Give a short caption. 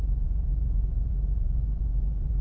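A car driving slowly, with a low engine and road rumble heard from inside.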